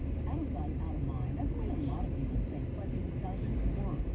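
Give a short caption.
Steady road and engine noise inside a moving car's cabin, with a muffled voice running underneath.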